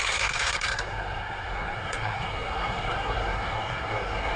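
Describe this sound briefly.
Claas Axion 960 tractor pulling an 8-furrow on-land plough with packer: a steady low engine drone.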